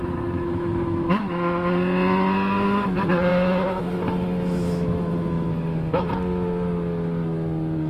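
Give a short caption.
Yamaha XJ6's 600 cc inline-four through a straight-piped 4-into-1 exhaust, heard from the saddle under hard riding.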